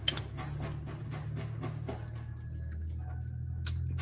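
A metal spoon clinks once against a ceramic bowl just after the start, followed by quick, regular wet clicks of chewing a soft mouthful of ground beef with cheese and sour cream, about five a second, fading out about halfway. A steady low hum runs underneath.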